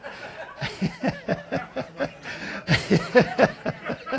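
A man laughing into a headset microphone: a run of short, quick chuckles.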